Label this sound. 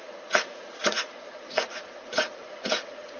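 kitchen knife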